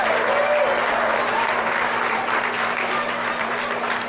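Small crowd applauding, many hands clapping together, slowly thinning out toward the end.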